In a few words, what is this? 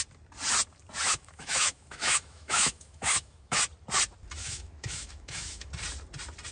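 rubbing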